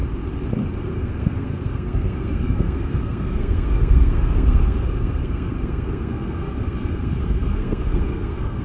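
Cars driving past close by on a town street: a low traffic rumble that swells as one car passes about three and a half to four and a half seconds in, and again more softly near the end as another goes by.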